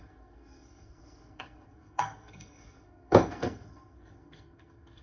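Metal parts and hand tools knocking on a workbench: a small click, a sharp knock about two seconds in, then a louder clank with a short ring about a second later. These are the sounds of the trolling motor's propeller nut and washers being taken off.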